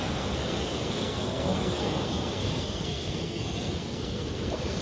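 Steady wind rumbling on a phone microphone, mixed with the wash of breaking surf.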